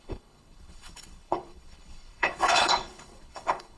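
Steel bracket plate being handled against a steel cross member: a few light knocks, then a short burst of metal clinking and scraping about two and a half seconds in.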